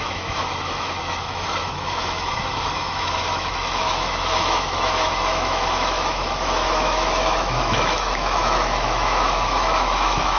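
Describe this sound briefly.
Electric motor and gearbox of an RC4WD Trailfinder 2 scale crawler whining steadily as the truck crawls along.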